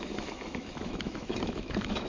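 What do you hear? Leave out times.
Mountain bike riding down a downhill trail: tyres rumbling over rough ground and the bike rattling over bumps, the noise rising and falling in level.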